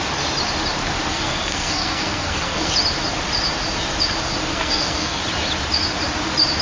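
A bird chirping repeatedly, short high notes about twice a second, starting a couple of seconds in, over a steady low rumble.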